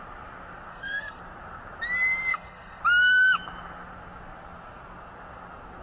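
Bald eagle calling: three high, whistled notes, the first short and faint, the next two about half a second each, the last the loudest.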